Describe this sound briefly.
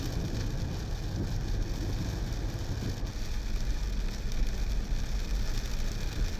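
A car driving through rain, heard from inside the cabin: a steady low road rumble with the hiss of rain and tyres on the wet road.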